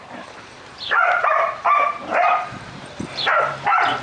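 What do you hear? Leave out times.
Belgian shepherd dogs barking in play, in runs of quick barks broken by short pauses, several runs in a row.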